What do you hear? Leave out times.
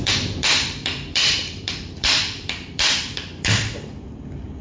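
Steamed mud crab shell cracking and snapping apart by hand.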